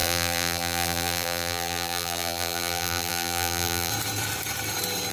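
Freshly roasted coffee beans tumbling out of a small drum roaster into its perforated steel cooling tray at the end of the roast: a dense, steady rattle and hiss of beans over the hum of the machine's motors.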